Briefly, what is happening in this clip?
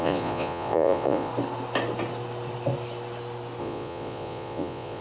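Steel gears of a manual transmission's gear shaft assembly clinking and clanking against each other and the case as the shaft stack is handled and lowered into a VW 02J transmission case.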